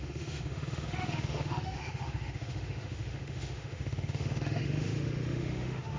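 An engine running close by with a fast, even pulse, its pitch rising about four and a half seconds in as it revs; voices of people in the street around it.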